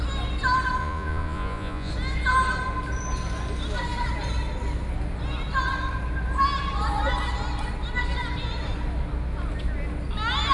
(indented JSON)
{
  "title": "Xinyi Road - A noncommissioned officer's death",
  "date": "2013-08-03 20:32:00",
  "description": "Protest against the government, A noncommissioned officer's death, Turned out to be a very busy road traffic, Sony PCM D50 + Soundman OKM II",
  "latitude": "25.04",
  "longitude": "121.52",
  "altitude": "34",
  "timezone": "Asia/Taipei"
}